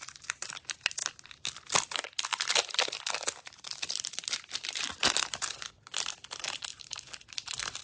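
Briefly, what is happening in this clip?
Slime squeezed and pulled apart by hand, giving sticky crackling and tearing sounds.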